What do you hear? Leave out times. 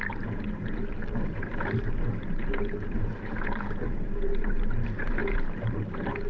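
Nelo Vanquish 3 sprint kayak under racing pace.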